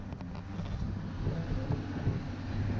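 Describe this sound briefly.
Open-sided zoo road train driving along: a steady low drone from its motor, with rumble and wind on the microphone.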